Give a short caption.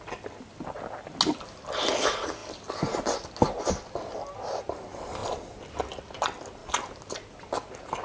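Mouth sounds of a person eating chicken adobo and rice by hand: chewing.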